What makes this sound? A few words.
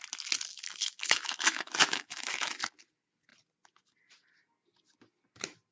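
card pack wrapper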